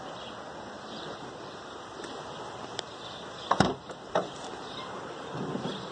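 Maserati Quattroporte boot latch releasing with a few sharp clicks a little past halfway, and a softer sound near the end as the lid lifts open, over a steady background hiss.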